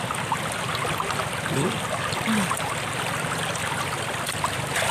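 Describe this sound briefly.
Shallow rocky river flowing steadily.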